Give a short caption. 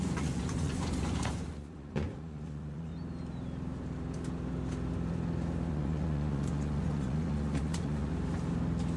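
Inshore fishing boat's engine running steadily as the gill net is hauled.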